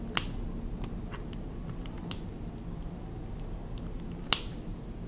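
Diamond painting drill pen pressing resin drills onto the sticky canvas: small irregular clicks and taps, the loudest about four and a half seconds in.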